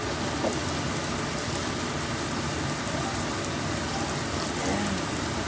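Onions and garlic sizzling in hot oil in a stainless-steel stockpot: a steady, crackling frying sizzle.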